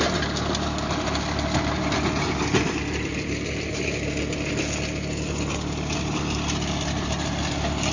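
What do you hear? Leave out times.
John Deere 3028EN compact tractor's three-cylinder diesel engine running steadily under load while it drives a rotavator through dry soil.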